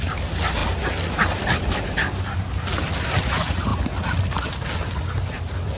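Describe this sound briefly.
A puppy panting and moving about, faint, over a steady low rumble.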